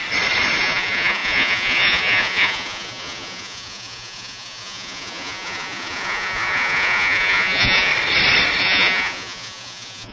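Air carbon arc gouging: the carbon arc and compressed-air jet hiss and crackle loudly as an old, bad weld is blown out of a steel beam joint. It comes in two runs of a few seconds with a quieter stretch in between, and dies away shortly before the end.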